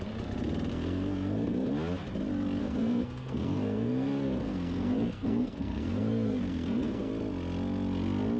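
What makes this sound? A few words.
dirt bike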